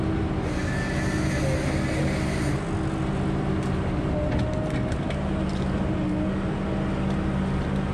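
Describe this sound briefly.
Diesel engine of a knuckleboom log loader running steadily at working speed while its hydraulics work the boom and grapple.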